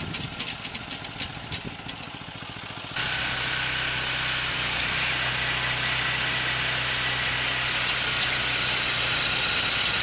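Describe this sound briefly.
Engine of an agria 2500 walk-behind two-wheel tractor running while it drives a rotary stone burier, the sound rising and falling.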